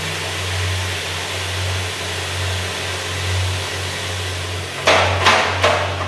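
A charge of coffee beans pouring from the hopper into a Probat drum roaster's hot, turning drum: a steady rushing hiss over the machine's low hum. Three or four sharp knocks come near the end.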